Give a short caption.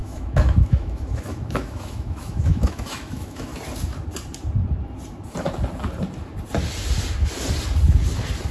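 Cardboard shipping box being opened by hand: packing tape cut with scissors, flaps pulled open, and irregular rustling, scraping and knocking of cardboard.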